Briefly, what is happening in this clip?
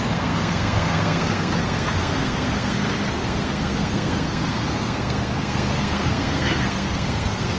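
Steady city road traffic: cars moving along a wet multi-lane street, with tyre hiss and a low steady engine hum.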